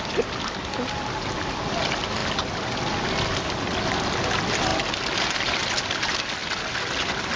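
Hundreds of feeding koi churning the pond surface: a steady rush of water splashing and slurping, with many small splashes mixed in.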